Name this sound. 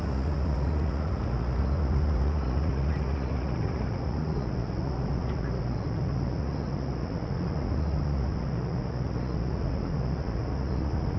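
ambience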